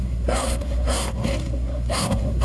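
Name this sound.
marker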